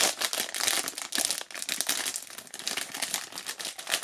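Foil blind-bag wrapper crinkling and crackling in the hands as it is handled and worked open, in dense irregular crackles.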